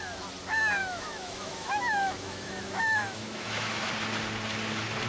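Three descending seabird calls about a second apart, then a steady hiss of churning, splashing water, over low steady held tones.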